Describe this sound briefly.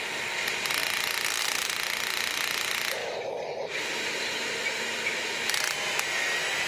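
Small electric motors and gearing of a remote-control excavator whirring and grinding as it works.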